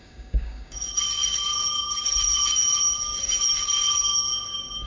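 Altar bells shaken continuously for about four seconds, a bright high ringing that fades near the end, after a single knock. It is the Mass bell rung at the elevation during the consecration.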